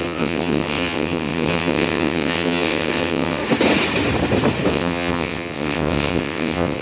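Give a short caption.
Passenger train running, heard from aboard: a steady rumble of wheels on the rails with rail-joint clickety-clack throughout.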